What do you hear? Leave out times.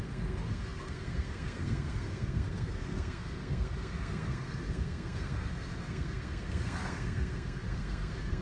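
Steady in-cabin road and engine noise of a car driving on a wet road in heavy rain: a low rumble with tyre hiss.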